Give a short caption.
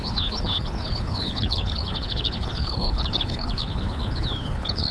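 Small birds chirping and singing continuously over a steady low rumble of strong gusty wind on the microphone.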